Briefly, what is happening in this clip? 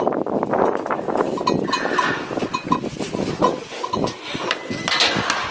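A bull being rigged in a metal bucking chute: irregular clinks and knocks from the chute rails and the bull rope as it is pulled tight around the bull.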